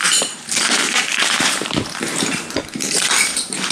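Footsteps crunching over a floor strewn with debris and paper, several uneven steps.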